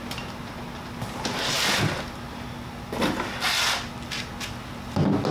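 Cardboard box rustling and scraping twice as a window air conditioner is lifted out of it, then a few loud knocks near the end as the heavy unit is set down on a folding table.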